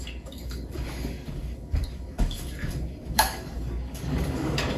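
Soup spoon clicking and tapping lightly against a ceramic bowl of soup, a few scattered soft clicks over a low room hum.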